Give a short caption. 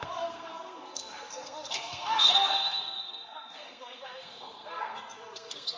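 Shouting voices and a basketball bouncing on the court, echoing in a gymnasium during a game.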